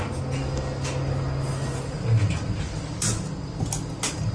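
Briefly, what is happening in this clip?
Dover traction elevator's sliding car doors at a landing.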